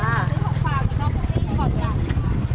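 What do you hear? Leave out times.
Small motorcycle engine running steadily under load as it pulls a loaded sidecar, a low rapid chugging throughout, with people talking over it.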